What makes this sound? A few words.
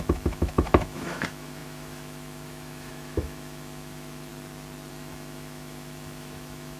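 rubber stamp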